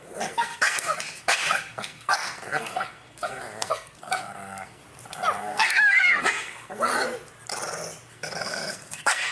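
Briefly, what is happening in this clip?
Small dog growling and barking in short, repeated bursts.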